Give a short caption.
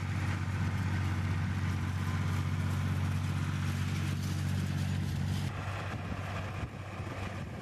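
Ursus C-360 3P tractor's four-cylinder diesel engine running steadily under load while pulling a hay rake.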